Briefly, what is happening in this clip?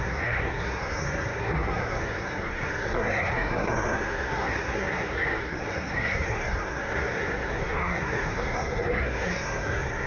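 Several 1:10 electric RC GT cars with 17.5-turn brushless motors racing: a high-pitched motor whine that rises again and again as the cars accelerate out of the corners.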